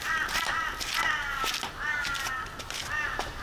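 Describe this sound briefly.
A bird calling over and over in runs of short, pitched, slightly falling notes, mixed with sharp clicks and knocks of metal parts being handled and set down.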